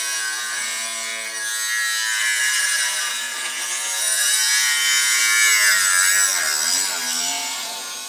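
Small angle grinder cutting metal, its motor whine wavering in pitch and sagging as the disc bites, then fading near the end.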